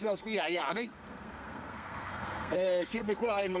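A man talking, broken by a pause of about a second and a half filled with a rising hiss of noise, and then talking again.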